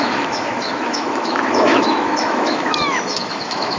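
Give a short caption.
Two dogs play-wrestling.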